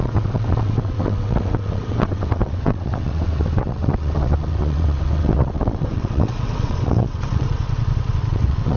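Honda Transalp 750's parallel-twin engine running off the throttle while the motorcycle slows, with heavy wind noise buffeting the microphone. The engine's steady note changes about five and a half seconds in.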